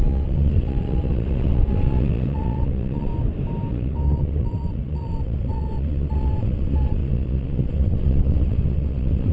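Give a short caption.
Wind rushing over the microphone as a paraglider flies, loud and steady.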